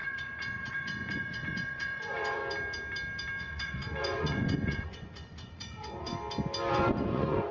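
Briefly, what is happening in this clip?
Amtrak P42DC diesel locomotive approaching a grade crossing, sounding its air horn in a series of blasts that grow louder as it nears, with its engine's low rumble building.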